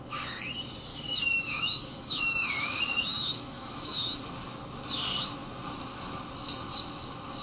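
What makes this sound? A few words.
lathe cutting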